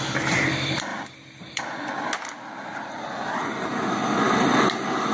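Handheld gas blowtorch burning: a steady hiss of the flame that grows louder over the last three seconds, after a couple of sharp clicks. A low steady hum stops about a second in.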